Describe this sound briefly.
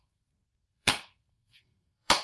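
Hand claps keeping a slow, steady beat.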